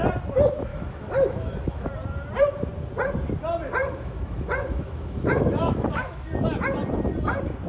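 Police dog barking over and over, short sharp barks about once or twice a second.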